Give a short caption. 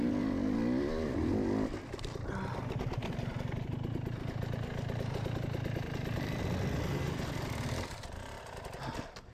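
Dirt bike engines running on a wooded enduro trail: first several bikes idling and blipping together.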